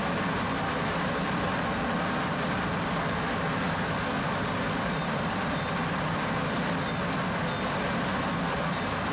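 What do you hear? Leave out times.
Hwacheon Hi-M G1 vertical machining center's spindle running at 14,000 rpm while a 4 mm end mill cuts graphite: a steady high whine over an even rushing noise, with faint high chirps coming and going.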